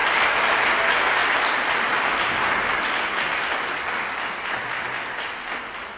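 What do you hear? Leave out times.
Audience applauding.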